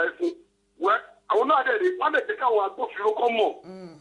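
A person talking in short phrases with brief pauses; the voice sounds narrow, like a phone line, over a faint steady hum.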